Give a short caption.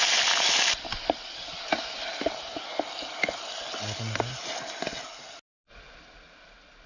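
Grated onion going into hot oil in a pan.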